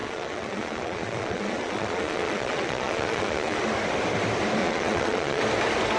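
Steady rushing of wind and sea water aboard a ship under way, growing gradually louder.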